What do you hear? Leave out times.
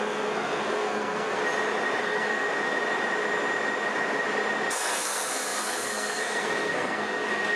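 London Underground 1973 stock tube train pulling out of the platform.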